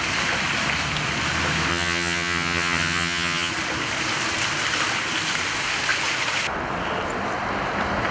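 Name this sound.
water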